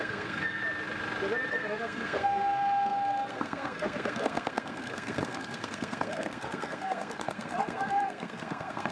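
Paintball markers firing in fast strings of shots, a rapid even patter, over shouting voices. A held tone sounds for about a second, about two seconds in.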